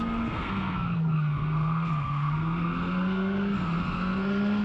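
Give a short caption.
Nissan 240SX's turbocharged SR20DET engine heard from inside the cabin while drifting on track.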